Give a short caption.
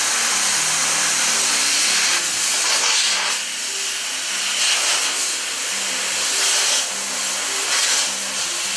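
Compressed air hissing from a hose nozzle as it blows dust out of a plasma TV's circuit boards, in uneven gusts.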